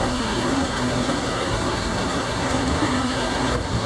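Electric solar boat under way: wind rushing over the microphone and water noise along the hull, with a steady low hum throughout.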